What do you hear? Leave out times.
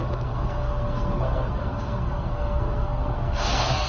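Tobu 9000 series commuter train running at speed, heard from inside the passenger car: a steady low rumble of wheels and running gear.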